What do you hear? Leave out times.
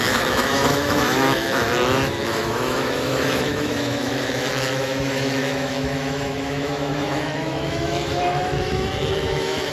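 Several 270 micro sprint car engines running laps together, overlapping, each rising and falling in pitch as the cars accelerate down the straights and lift for the turns.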